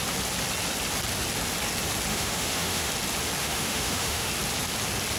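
Steady rain pouring onto flat roofs, with the first small hailstones falling in it, heard as an even, continuous hiss.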